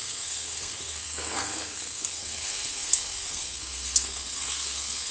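Spice paste sizzling in hot mustard oil in a kadai: a steady high hiss as the masala fries, with two sharp ticks near the middle.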